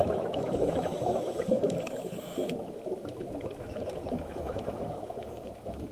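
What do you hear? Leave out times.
Muffled underwater rushing and gurgling, heard through a waterproof camera housing. It swells and eases in slow waves, with a fine crackle in it.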